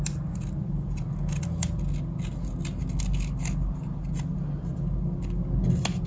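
Scissors cutting through folded paper in a run of short, irregular snips, over a low steady hum.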